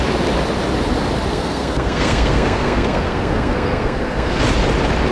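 Loud, steady rushing noise of flowing floodwater and wind.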